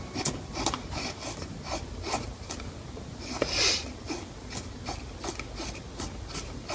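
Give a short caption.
Knife blade shaving thin curls down a wooden stick to make a feather stick.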